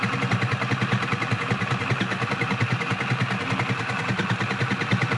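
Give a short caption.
Battery-powered Sew Cool toy sewing machine running continuously, its needle mechanism making a rapid, even clatter over a steady motor hum as fabric is fed through.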